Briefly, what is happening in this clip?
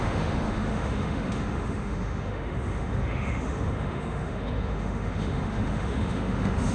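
Outdoor park ambience: a steady low background rumble with a few faint bird chirps.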